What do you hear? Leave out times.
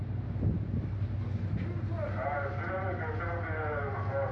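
Steady low drone of a tuna purse seiner's engine and machinery.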